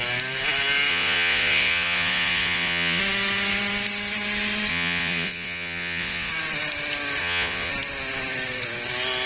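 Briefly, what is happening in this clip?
TKM BT82 100cc two-stroke kart engine at racing revs, heard onboard.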